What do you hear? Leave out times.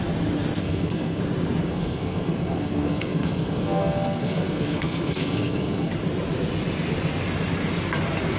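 Seafood and pasta sizzling in a metal frying pan over a gas flame.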